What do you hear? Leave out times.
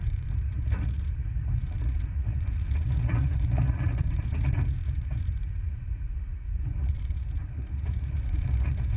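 Vehicle driving over a rough dirt and gravel road: a steady low engine and road rumble, with scattered knocks and rattles as it goes over bumps.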